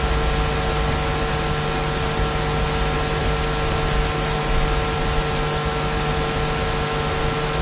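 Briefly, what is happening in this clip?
Steady electrical hum with several fixed tones over an even hiss, unchanging throughout: the recording's background noise.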